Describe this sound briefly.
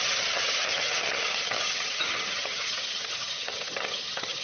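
Fresh curry leaves hitting hot oil in a steel pot with mustard seeds, dried chillies and crushed garlic, a tempering being fried.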